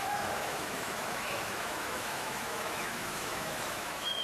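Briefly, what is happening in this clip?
Steady rush of running water, with a few short, faint, high bird calls over it.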